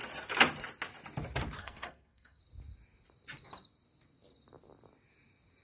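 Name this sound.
door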